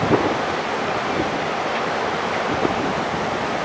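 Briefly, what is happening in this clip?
Wind blowing over the microphone as a steady rushing noise.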